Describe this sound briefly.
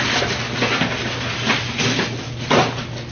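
A husky licking and sniffing treat crumbs off a carpet.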